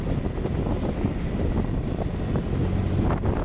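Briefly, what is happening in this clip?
Wind buffeting the microphone on a moving motorbike, with motor scooter engines running steadily underneath.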